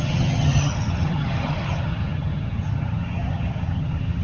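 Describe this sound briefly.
Cat purring close up.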